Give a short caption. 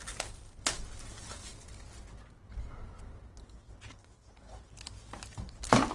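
Trading card box and foil pack being opened by hand: packaging rustling and tearing, wrapper crinkling, with scattered sharp clicks and two louder snaps.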